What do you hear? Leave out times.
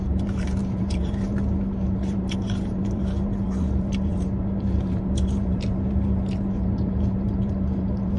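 Close-miked mouth sounds of eating: chewing, biting and smacking, with many small sharp clicks, over a steady low hum.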